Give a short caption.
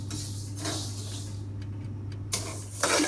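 Metal spatula scraping and stirring dry rice grains around a stainless wok.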